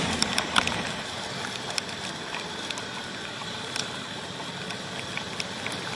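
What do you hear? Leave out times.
Honda Africa Twin Adventure Sports parallel-twin motorcycle ridden at speed, its engine buried under heavy wind noise on the bike-mounted microphone.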